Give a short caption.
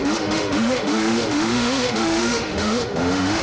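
GR7 250 two-stroke enduro motorcycle engine revving up and down in quick, uneven throttle bursts while pulling up a steep dirt hill.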